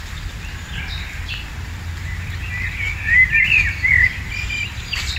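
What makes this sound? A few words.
bird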